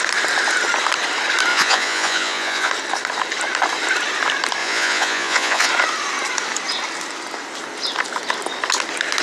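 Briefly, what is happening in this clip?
Battery-powered toy RC side-by-side driving on pavement: its electric motor and gears whine, rising and falling in pitch as it speeds up and slows, while its tyres click and rattle over the ground.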